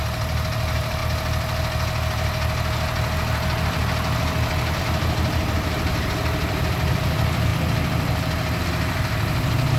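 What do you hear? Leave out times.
Fire engine's diesel engine idling steadily: a low, even rumble with a steady hum above it.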